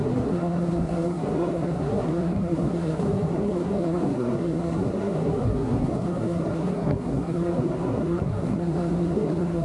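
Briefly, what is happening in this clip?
Twin Yamaha 250 outboard motors on a Kingfisher 3025 GFX running at a steady cruising speed, a constant-pitch engine drone that holds level throughout.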